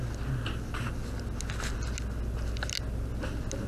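Fabric and zipper of a hoodie rustling and scraping against a chest-worn spy pen camera's microphone while walking. Scattered clicks and crackles, the sharpest about three seconds in, sit over a steady low rumble.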